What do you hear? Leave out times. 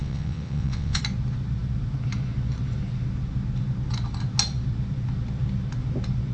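Scattered light clicks and clinks of small threaded brass pipe fittings and a roll of Teflon tape being handled and screwed together by hand, over a steady low hum.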